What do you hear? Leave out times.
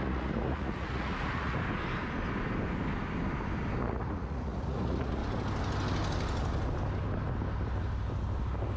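Road noise from a passing motor vehicle.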